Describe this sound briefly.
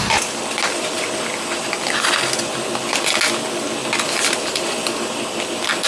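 Blind-box packaging being handled and opened.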